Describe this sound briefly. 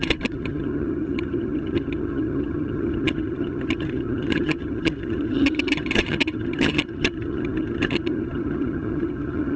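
Bike-mounted camera on a moving bicycle, picking up steady road and wind noise with frequent rattles and clicks as the mount jolts over the pavement.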